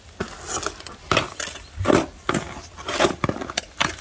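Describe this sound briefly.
Metal shovel digging into garden soil.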